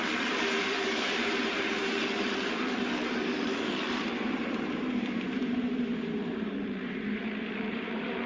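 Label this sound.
motorcycle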